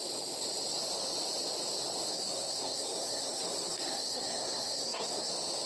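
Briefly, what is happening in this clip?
Handheld butane torch burning with a steady hiss as its flame heats a blob of leaded solder paste to reflow it.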